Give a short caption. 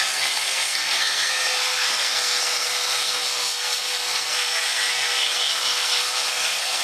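Handheld angle grinder grinding paint off a piece of sheet metal: a continuous harsh grinding noise over the motor's steady whine.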